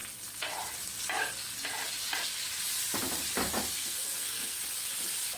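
Sliced calabresa sausage and onion sizzling in hot oil in a frying pan as chopped tomato, bell peppers and olives are scraped in off a wooden board and stirred with a spatula, with several short scrapes and knocks of the spatula. The sizzle grows louder about halfway through as the wet vegetables hit the oil.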